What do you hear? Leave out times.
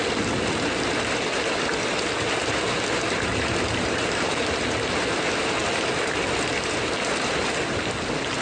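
Heavy rain falling steadily on a corrugated metal roof, heard from underneath as an even, unbroken patter.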